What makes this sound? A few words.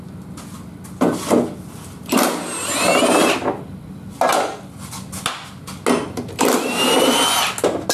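angle grinder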